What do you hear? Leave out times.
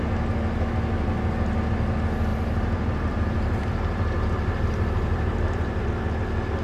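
Heavy-duty tow truck's diesel engine idling steadily, a low rumble with a constant hum over it.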